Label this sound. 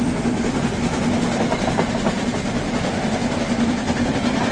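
steam train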